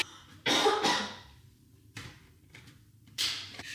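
Electric hand mixer beating batter, cutting off abruptly just after the start; then two short cough-like bursts, one about a second in and one near the end.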